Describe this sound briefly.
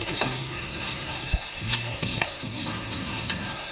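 Sliced onions sizzling as they fry in hot ghee and oil in a pressure cooker, while a metal slotted spatula stirs them and scrapes along the bottom of the pot with small clicks. The onions are at an early stage of being sautéed until golden.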